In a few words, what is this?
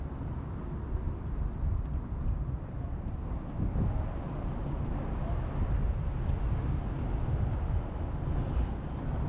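traffic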